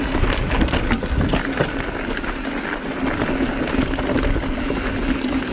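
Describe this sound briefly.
Mountain bike ridden over a rocky dirt trail: steady tyre noise on dirt and rock with frequent knocks and rattles from the bike over bumps, and wind rumbling on the microphone.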